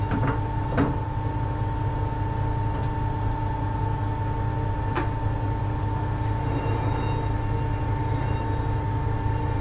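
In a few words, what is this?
lathe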